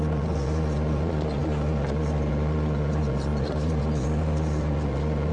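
Case 1845C skid steer's diesel engine running steadily under load, driving a John Deere 900 backhoe attachment through its auxiliary hydraulics as the boom and bucket dig. A single click sounds about three and a half seconds in.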